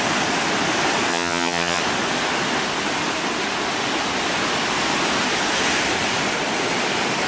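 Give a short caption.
Steady rushing hiss of water from small waves washing along the shore, swelling slightly now and then.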